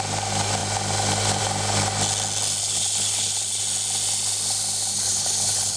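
Belt grinder's motor running with a steady hum while a steel knife blade is held against the moving belt to sharpen the edge; the grinding hiss comes in about two seconds in and stops near the end.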